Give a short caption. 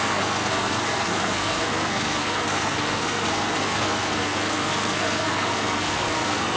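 The 18 HP diesel engine driving a multi-blade plastic and paper grinder, running steadily at a constant speed with no change in pitch or load.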